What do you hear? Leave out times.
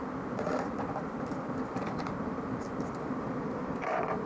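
Small metal clicks and a few knocks as the parts of a stripped TT-type 30 bore pistol and its magazine are handled and set down on a plastic table.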